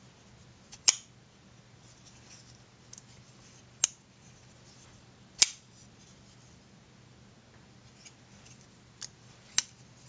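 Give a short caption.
Small folding pocket knife being flicked open and snapped shut in the hand: about five sharp clicks of the blade at uneven intervals, with fainter ticks between.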